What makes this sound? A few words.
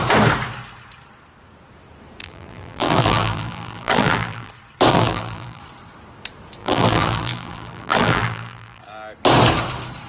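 pistol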